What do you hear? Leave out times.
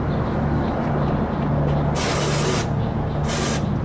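Aerosol can of carburetor cleaner sprayed in five short hissing bursts.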